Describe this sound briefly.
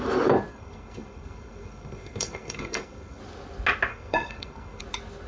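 Chopsticks and a ceramic plate clinking on a wooden table: about eight short, sharp knocks and clinks, scattered unevenly.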